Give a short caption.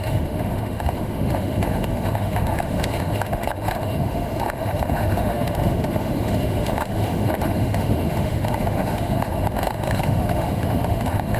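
Steady rush of a mountain bike rolling fast over a dirt road, heard through its mounted camera: wind buffeting the microphone over the hum of tyres on dirt, with frequent small rattles and clicks.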